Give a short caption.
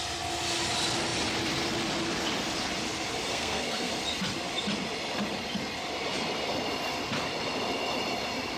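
A JR Freight EF210 electric locomotive and its long train of container wagons passing close by at speed.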